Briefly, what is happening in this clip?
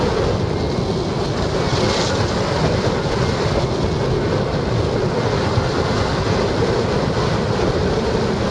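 Steady rush of wind over the microphone of a camera mounted on a hang glider in flight.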